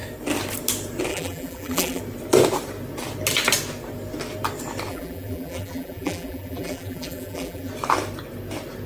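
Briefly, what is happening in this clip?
Metal fork and knife clinking and scraping on a glass plate, in scattered sharp clicks with chewing between them.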